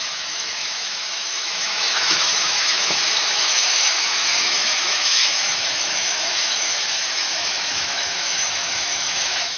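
Dyson cordless stick vacuum running steadily while vacuuming a foam play mat: a loud, airy rush with a thin high motor whine, on a freshly replaced battery that has it working well. It gets a little louder about two seconds in and cuts off just before the end.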